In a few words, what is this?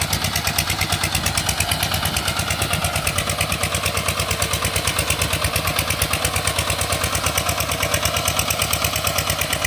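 tractor engine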